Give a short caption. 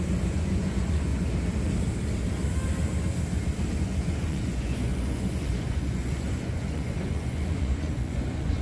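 CRRC Qishuyan CDD5A1 diesel-electric locomotive passing close by.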